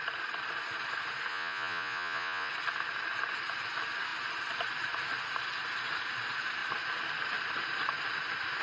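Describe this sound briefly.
Steady rush of wind and road noise from a motorcycle riding along at speed, with no distinct engine note standing out.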